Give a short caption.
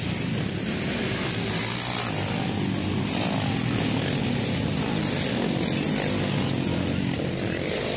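Dirt-bike engines revving on a motocross track. Their pitch rises and falls over and over with the throttle as the bikes ride past.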